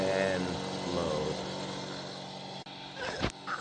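Electric space heater's fan humming steadily under a man's drawn-out, wavering voice. The hum stops abruptly about three seconds in, followed by a single sharp thump and a few short vocal sounds.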